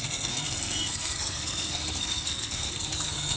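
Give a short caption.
Hand-cranked cast-iron blower whirring steadily, forcing air through a pipe into a charcoal brazier to fan the fire.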